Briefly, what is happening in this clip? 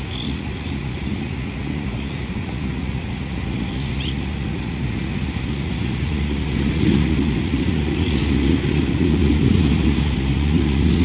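Savanna ambience: a steady high-pitched insect drone.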